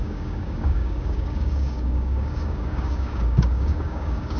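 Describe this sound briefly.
A 2021 Ford Bronco's engine running at low speed as it crawls over rock, a steady low rumble with a few brief knocks.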